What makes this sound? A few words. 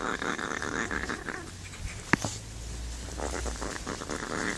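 cat eating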